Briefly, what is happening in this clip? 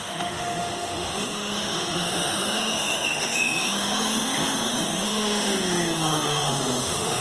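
BURI-Racer radio-controlled cars lapping a track, their motors whining and sweeping up and down in pitch as they accelerate, brake and pass, several at once.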